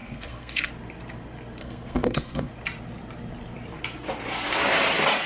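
A few light clicks, then a cluster of knocks about two seconds in as things are handled on a kitchen counter, followed near the end by a long breathy rush of noise.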